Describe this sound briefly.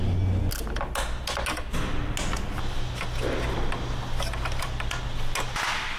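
Hand-tool work on an engine: a socket ratchet clicking as bolts are run, and metal parts clinking and rattling, in irregular sharp clicks over a low steady hum.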